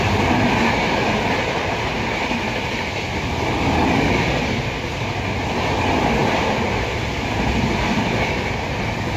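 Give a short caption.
Express trains of AC passenger coaches passing at high speed, wheels clattering over the rail joints.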